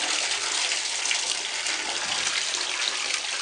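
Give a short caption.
Small submersible aquarium pump running just under the surface of a bathtub, its outflow churning the water: a steady rushing, splashing noise with a faint low motor hum underneath.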